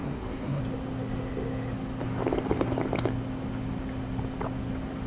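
Steady low hum in the background, with a man's faint, brief murmur about two and a half seconds in.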